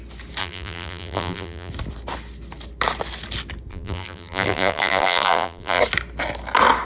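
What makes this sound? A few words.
plastic packaging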